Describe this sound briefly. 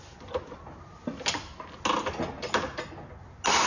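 Heavy-duty Mac lever-action rivet gun setting pop rivets through a magnetic strip into a steel tool cart.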